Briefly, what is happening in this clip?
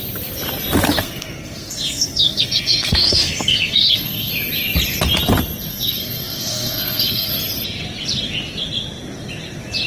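Small birds chirping continuously in short, rapid calls over a steady background hiss.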